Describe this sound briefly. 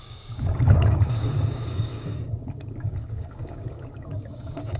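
Scuba diver's breathing heard underwater.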